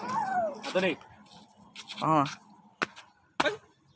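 A dog whining in several short, falling whimpers, with a few sharp clicks in the second half.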